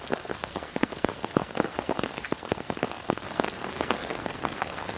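Steady heavy rain falling, with many separate close drop hits ticking over the even hiss of the downpour.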